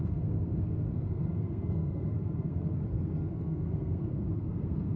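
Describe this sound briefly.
Steady cabin noise of a Boeing 777-200 in cruise: a constant low rush of airflow and engine drone, with faint steady tones above it, heard from inside the passenger cabin.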